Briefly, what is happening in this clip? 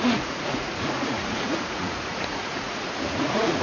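Steady rain falling.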